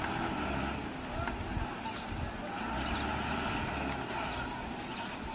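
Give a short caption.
Low roadside ambience: a stopped bus's diesel engine idling, with faint voices and a few short chirps.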